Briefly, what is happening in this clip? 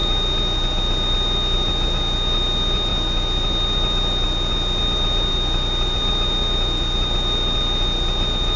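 Steady drone of the Extra 300L's Lycoming six-cylinder engine and propeller in a climb at reduced power, about 25 inches of manifold pressure and 2500 rpm, heard from inside the cockpit. A thin, high, steady whine runs over it.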